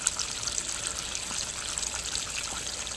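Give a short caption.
Toilet tank refilling under 20 psi: the Fluidmaster fill valve runs with a steady hiss while its refill tube trickles water into a nearly full plastic gallon jug.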